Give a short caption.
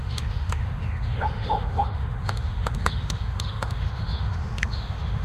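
A low steady rumble with scattered sharp clicks and short chirping animal calls, some in quick pairs, others falling in pitch.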